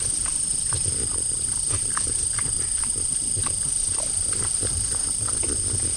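White-lipped peccary feeding at fruit bait, making low grunts and snuffles several times a second, with scattered small clicks.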